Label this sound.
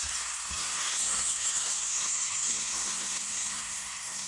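toy train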